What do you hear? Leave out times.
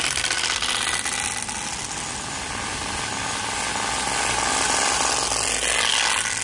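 Turbospoke bicycle exhaust running on a moving bike: the plastic motor card is flicked by the wheel's spokes and sounds through the exhaust pipe as a rapid, buzzing motorbike-like rattle.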